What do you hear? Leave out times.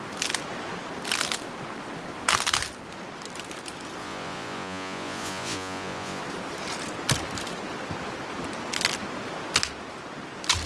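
Steady rush of a flowing stream.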